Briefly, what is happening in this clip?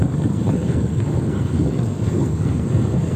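Motorcycles running steadily along a road and passing close by, mixed with wind rumble on the microphone.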